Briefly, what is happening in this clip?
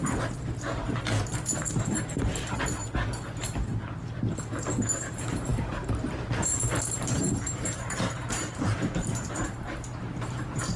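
Two curly-coated dogs play-wrestling on a bed.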